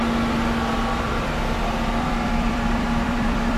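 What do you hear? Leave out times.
Hayward Super Pump VS (SP2603VSP) variable-speed pool pump running steadily at 2000 RPM, moving about 40 gallons per minute through 1.5-inch plumbing. It gives a steady hum with one constant tone over a faint hiss.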